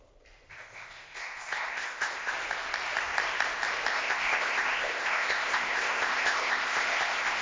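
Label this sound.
audience applause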